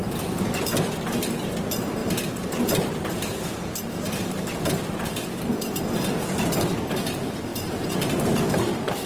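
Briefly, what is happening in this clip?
Concealed-hinge production machinery running: a continuous mechanical din packed with frequent sharp metallic clicks and clacks.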